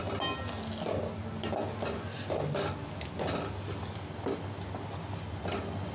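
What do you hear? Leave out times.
Wooden spatula stirring cream into a chicken curry in a steel pot, with scattered scrapes and light knocks against the pot over a faint simmer.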